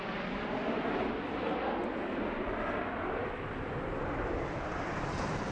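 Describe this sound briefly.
Marine KC-130 tanker's four turboprops and formation fighter jets passing overhead.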